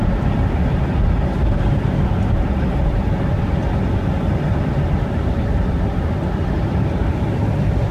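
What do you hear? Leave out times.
Car driving along a road: a steady low rumble of road and engine noise.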